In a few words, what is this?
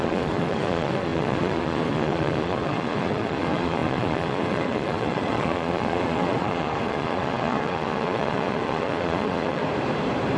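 passenger train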